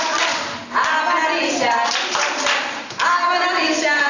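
Several people clapping along to a woman singing, the claps sharp and repeated throughout; her sung phrases come in about a second in and again near the end.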